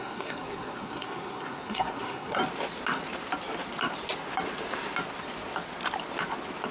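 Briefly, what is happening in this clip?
A spoon clicking and scraping against a porcelain bowl as the last of the bibimbap is scooped up, with chewing and mouth sounds in between.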